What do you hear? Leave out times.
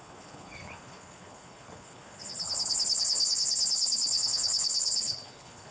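Chipping sparrow calling and singing.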